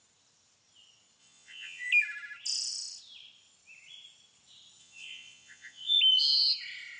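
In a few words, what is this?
bird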